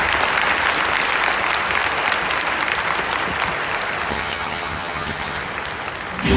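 Stadium crowd clapping, many overlapping claps slowly dying down. Near the end a loud, deep sound starts suddenly over the stadium's sound system.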